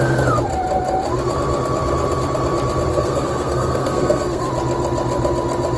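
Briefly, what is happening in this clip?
Brother electric sewing machine stitching a seam through pinned fabric.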